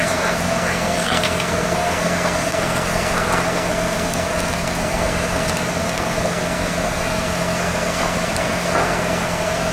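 A steady machine hum with a constant low tone and a higher held tone, running without change, with faint voices in the background.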